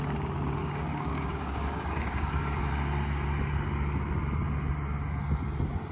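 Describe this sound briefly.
Bobcat T190 compact track loader's diesel engine running as the machine drives and turns.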